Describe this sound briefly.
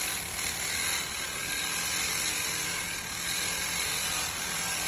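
Handheld electric bag-closing sewing machine running steadily as it stitches the top of a filled woven sack shut.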